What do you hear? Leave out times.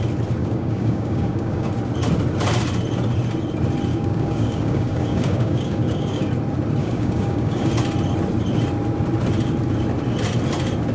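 A city bus running along the road, heard inside the passenger cabin: steady engine and road rumble, with occasional sharp knocks and rattles from the bodywork over the first two-thirds.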